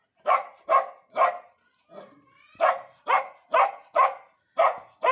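Red Gultair dog (Pakistani bull terrier) barking repeatedly, about two barks a second, with a brief pause about one and a half seconds in.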